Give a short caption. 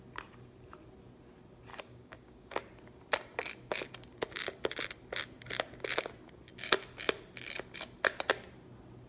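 Hand-twisted pepper mill turning its grinder.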